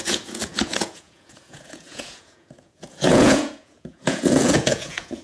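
Cardboard box being pulled open by hand: rustling and scraping of cardboard flaps, with one loud half-second tearing scrape about three seconds in.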